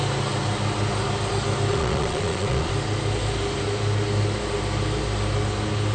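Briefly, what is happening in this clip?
Lawn mower engine running steadily at a constant pace, with a low, even hum that swells and eases a little in loudness.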